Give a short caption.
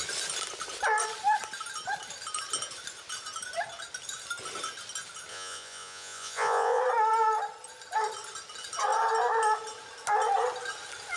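Pack of Porcelaine hounds giving tongue on the scent of a hare.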